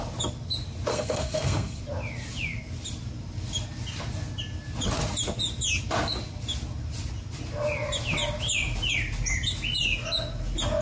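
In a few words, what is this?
saltator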